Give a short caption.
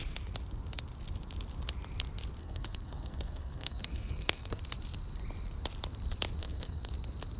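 Burning logs crackling and popping in a campfire.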